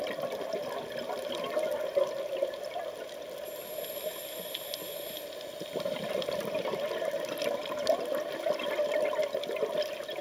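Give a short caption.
Scuba regulator breathing heard underwater.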